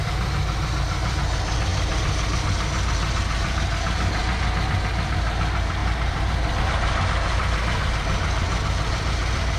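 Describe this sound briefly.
A 1953 Ford Crestline Sunliner's 239 cubic inch flathead V8 running as the car drives slowly.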